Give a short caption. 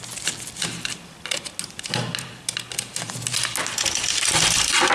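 Small clicks and scrapes of a screwdriver turning a screw in the plastic end frame of a laser printer fuser unit.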